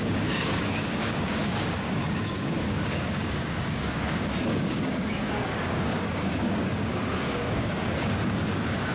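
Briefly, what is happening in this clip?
BNSF double-stack intermodal freight train rolling past close by: a steady rumble of wheels on rail with clickety-clack, and a few brief high wheel squeals.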